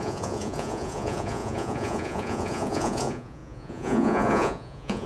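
Spoon stirring and scraping around a pan of thick tamarind and jaggery chutney, a fast rhythmic scraping that stops about two and a half seconds in. About a second later comes a short, louder burst of stirring, then a sharp knock near the end.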